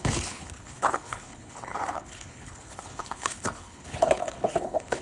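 Hands handling and squeezing a small parcel in plastic wrapping, giving scattered taps and crinkles with a few short squeaks.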